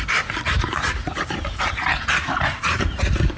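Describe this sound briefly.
A stocky bully-type dog panting in quick, uneven, breathy puffs.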